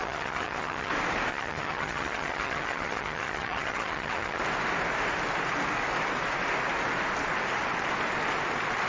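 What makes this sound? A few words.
applause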